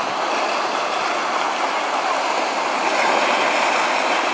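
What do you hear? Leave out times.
Small waves washing onto a sandy beach: a steady surf hiss that swells and eases gently.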